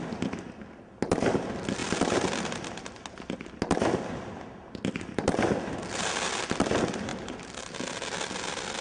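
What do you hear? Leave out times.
Brothers Grand Slam Cat 3 high-noise firework cakes firing.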